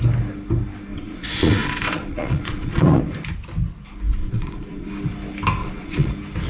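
Timber pieces knocked and handled on a wooden workbench as a makeshift stand is fitted together, a string of sharp clicks and knocks with the loudest just before three seconds in. About a second in comes a short ratcheting zip, a cable tie being pulled tight around the wood. A faint steady hum runs underneath.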